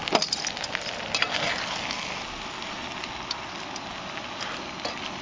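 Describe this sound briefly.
Spaghetti with sausage and mushrooms sizzling in a cast iron skillet on a propane camp stove.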